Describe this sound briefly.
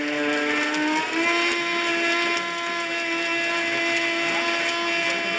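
Countertop blender motor running with a tape measure in the jar.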